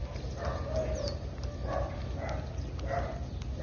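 Striped tabby cat chewing food from a plastic dish close to the microphone, in a steady rhythm of about three chews every two seconds.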